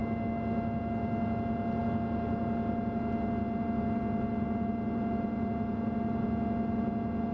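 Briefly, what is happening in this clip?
Boeing 767-300 cabin noise while taxiing: steady whines and a hum from the aircraft's engines and systems over a rushing noise.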